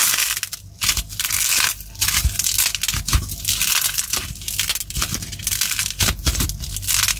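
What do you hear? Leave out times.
Glitter-coated clay being squeezed and torn apart by hand: dense cracking and crunching.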